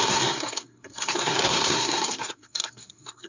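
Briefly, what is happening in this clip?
Sewing machine stitching a seam through cotton fabric in four short runs.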